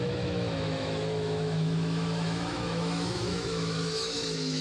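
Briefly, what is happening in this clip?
Mud-bog truck's engine revving up hard at launch and held at high revs as the truck runs the pit.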